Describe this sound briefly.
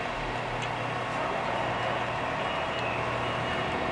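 Fire apparatus engines running at a fire scene: a steady idle with a pulsing low hum.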